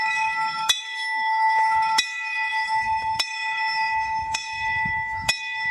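Temple bell rung by hand, struck about once every second and a bit, five strikes, each keeping up a steady metallic ring that never dies away between strokes.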